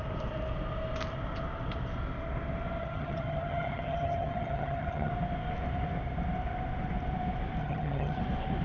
allotment, Dieselstr., Neukölln, Berlin - walk in garden plot, ambience
summer evening, short walk in the allotment, many of the gardens left hand are closed due to the expansion of the planned A100 motorway. however, people live in the abandoned shacks under apparently precarious conditions.
(Sony PCM D50, DPA4060)
Deutschland, European Union, 8 July